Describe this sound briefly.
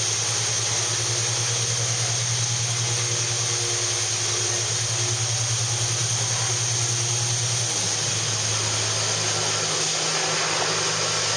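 Large industrial machinery running.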